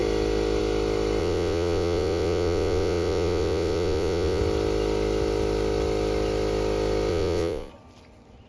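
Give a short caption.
Compressed air rushing through a venturi coolant vacuum refill tool on the radiator filler neck, drawing vacuum on the engine cooling system.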